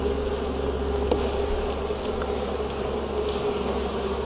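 Japanese honeybees buzzing around an opened hive, a faint steady hum of many wings. One light click about a second in.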